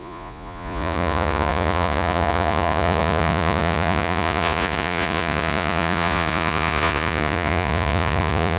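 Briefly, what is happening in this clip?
Mercedes-Benz 1721 bus's turbo-diesel engine pulling while driving, its KKK K27 turbocharger fitted with a 'pente' modification on the turbine to make it whistle.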